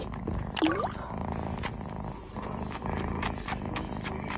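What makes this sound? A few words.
cat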